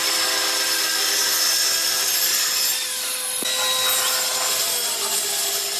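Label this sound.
circular saw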